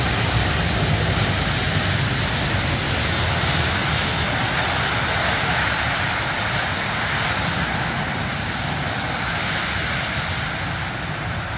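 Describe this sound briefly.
Jet engine noise of an Emirates Airbus A380 moving past on the airfield: a deep rumble with a rushing hiss.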